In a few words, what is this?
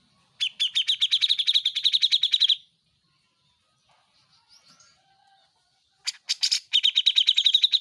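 bulbul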